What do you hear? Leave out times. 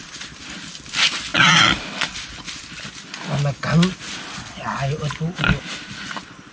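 Domestic pig grunting intermittently while held on a rope.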